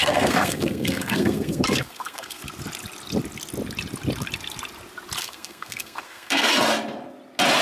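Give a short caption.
A ladle stirring mutton pieces in broth in a large aluminium pot.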